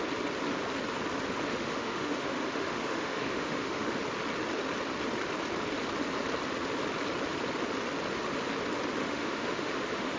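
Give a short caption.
Steady rushing of a flowing stream, with no distinct events.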